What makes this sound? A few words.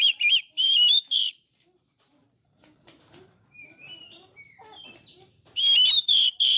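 magpie-robin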